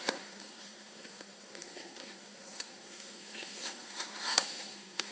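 Scattered faint clicks and light scrapes of a cardboard phone box being handled while a blade slits its seal sticker, over a faint steady low hum.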